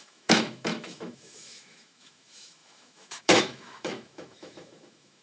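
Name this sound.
thump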